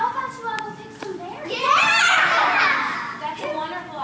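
Young girls' voices on stage: one voice speaks, then many children's voices rise together in a loud clamour about two seconds in, dying away after about a second and a half, with a few short knocks early on.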